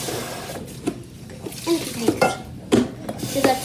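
Plastic clicks and knocks of a powdered infant formula can's lid being handled and closed, with items set down on a kitchen counter. The sharpest click comes about three seconds in.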